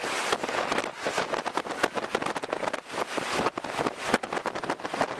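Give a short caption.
Hurricane wind and rain.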